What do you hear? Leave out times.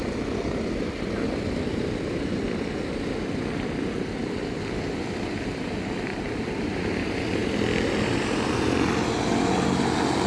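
Steady engine drone of a propeller aircraft running somewhere on the airfield.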